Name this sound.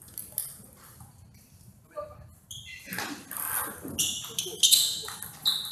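table tennis ball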